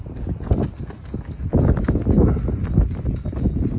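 Cloth flag flapping and snapping in gusty wind: a fast, irregular run of cracks, louder in a gust about halfway through, over wind rumble on the microphone.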